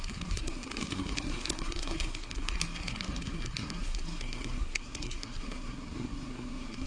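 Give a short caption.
Small motorcycle engine running at a steady cruise on a dirt road, heard from the bike itself, its note shifting a little as the speed changes, with wind noise on the microphone.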